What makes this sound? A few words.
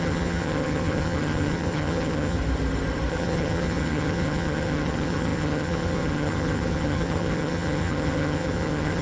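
locomotive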